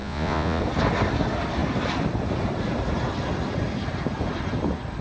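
Boeing 737-800 jet climbing out after takeoff: the steady roar of its two CFM56-7B turbofans at takeoff thrust, heard from the ground at a distance.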